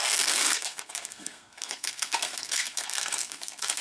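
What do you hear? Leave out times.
Plastic card sleeves and a foil trading-card pack wrapper crinkling and rustling as hockey cards are handled.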